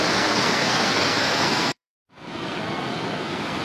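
Steady rushing noise of surf breaking on the shore, loud and even. It cuts out abruptly about two seconds in and, after a brief silence, returns quieter and duller.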